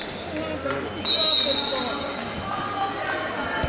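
A referee's whistle gives one long, steady, shrill blast a little after a second in, over the shouting and chatter of voices echoing in a large arena. A short thump sounds near the end.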